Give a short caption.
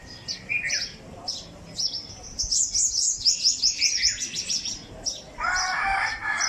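Several songbirds singing and calling.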